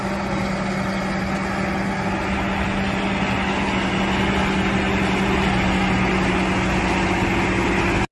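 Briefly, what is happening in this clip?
Diesel engine of an Ajax Fiori self-loading concrete mixer running steadily as the machine pulls away.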